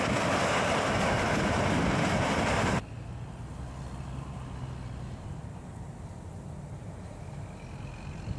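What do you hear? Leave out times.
New Holland CR8.80 combine harvester running close by while harvesting grain: its engine and threshing machinery with the rear straw chopper spreading chaff, a loud, steady, dense machine noise.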